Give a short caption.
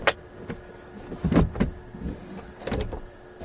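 Travel trailer window being unlatched and opened by hand.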